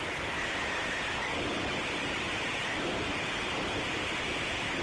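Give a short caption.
Caterpillar C12 inline-six diesel engine running steadily, so loud at close range that the recording is overloaded into a harsh, even noise.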